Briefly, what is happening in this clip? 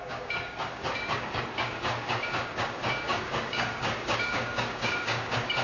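Steam locomotive working.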